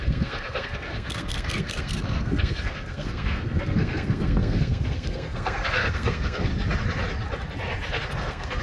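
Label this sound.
steam locomotive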